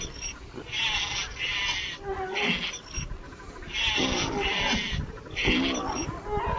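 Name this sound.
lion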